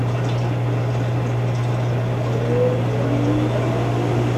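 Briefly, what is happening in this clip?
Electrolux EFLS527UIW front-load washer moving water.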